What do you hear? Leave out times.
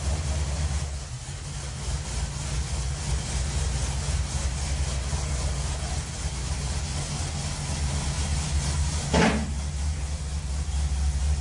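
1951 Chevrolet pickup truck's engine running at a steady idle, heard across several clips with abrupt cuts between them.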